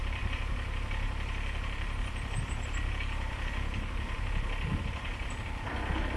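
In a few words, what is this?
tractor snowblower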